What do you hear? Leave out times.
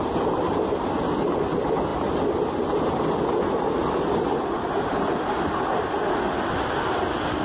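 Express train's ICF passenger coaches rushing past at high speed, their steel wheels clattering over the rail joints in a quick repeating rhythm.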